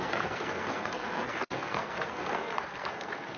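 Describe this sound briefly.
A hall full of people applauding.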